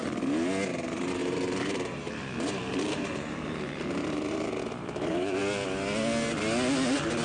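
Motocross bike engine revving up and down under the rider's throttle, its pitch climbing and dropping again every second or so.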